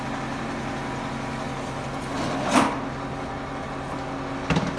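Truck-mounted crane's diesel engine idling with a steady hum. A brief louder noise comes about two and a half seconds in, and a couple of sharp knocks near the end.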